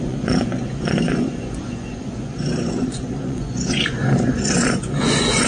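Soft cat purring, a low rumble that swells and fades about twice a second with the cat's breathing, with a few faint rustles of the plush bed in the second half.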